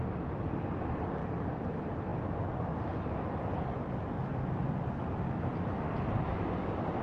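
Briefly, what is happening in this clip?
Boeing 737-700 jet airliner's CFM56 engines running as a steady rush of noise that swells and eases several times.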